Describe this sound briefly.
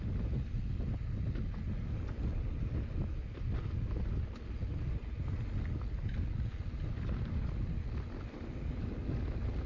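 Wind rushing over the camera microphone as a mountain bike runs fast down a dirt trail, with the tyres rolling on dirt and the bike rattling over bumps.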